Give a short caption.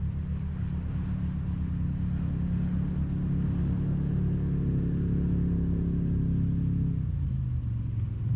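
Snowmobile engine running steadily.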